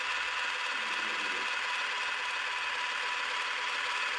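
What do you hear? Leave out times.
Toy blender running with a steady, even whir.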